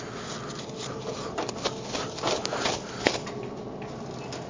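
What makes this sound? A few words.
plastic bag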